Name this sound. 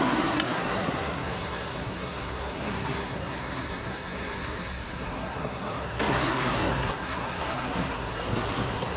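surf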